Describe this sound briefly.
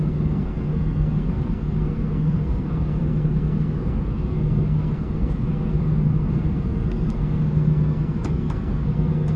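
Steady cabin noise of an Airbus A319 taxiing: the idling jet engines and cabin air make a constant low hum with a steady low tone.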